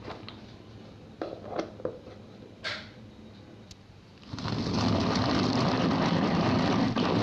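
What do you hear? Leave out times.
Electric mini food chopper running steadily, its blades chopping onion and green pepper fine in a plastic bowl.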